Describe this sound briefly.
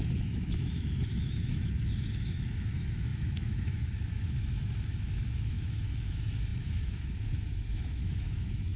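A John Deere tractor's six-cylinder diesel engine pulling under load, with a New Holland 195 manure spreader's beaters running and throwing manure behind it.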